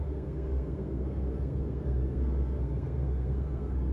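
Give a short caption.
Turboprop airliner's engines and propellers running steadily at taxi power, heard from inside the cabin as a low, even drone.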